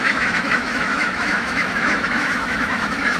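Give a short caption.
A flock of domestic ducks quacking without a break, many voices overlapping.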